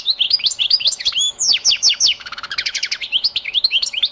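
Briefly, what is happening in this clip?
Small songbirds singing: long runs of fast, high chirping trills, broken by short pauses.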